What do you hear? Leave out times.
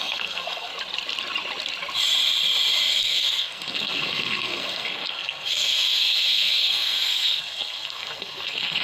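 Scuba diver breathing through a regulator underwater.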